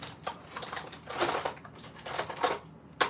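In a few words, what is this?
nail polish bottles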